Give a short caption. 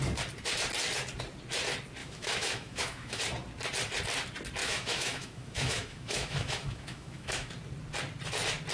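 Plastic multi-layer speedcube being turned rapidly in the hands: a dense, irregular stream of layer clicks and clacks over a faint steady low hum.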